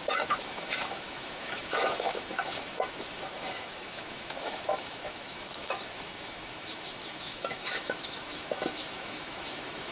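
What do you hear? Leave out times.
Scattered sharp clicks and knocks of a knife and utensils against a woven tray and dishes as melon is cut and handled.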